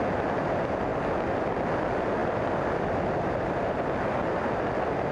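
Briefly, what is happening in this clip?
Steady in-flight noise of a Bristell NG5 light aircraft: the drone of its engine and propeller mixed with wind rushing over the microphone, holding evenly throughout.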